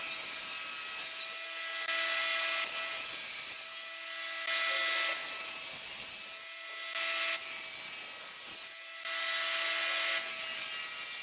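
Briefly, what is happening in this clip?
Table saw running with a steady hum.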